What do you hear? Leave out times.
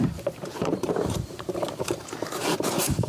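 Ash gourds being handled and cut with a curved knife over a metal basin: irregular knocks and scrapes.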